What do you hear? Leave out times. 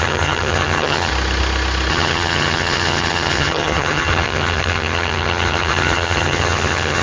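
Caterpillar 907H compact wheel loader's diesel engine running, its revs shifting up and down as it drives and works the hydraulic snow plow.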